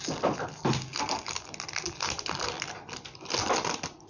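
Foil trading-card booster pack crinkling and crackling in the hands as it is opened and the cards are slid out, with the loudest crackle near the end.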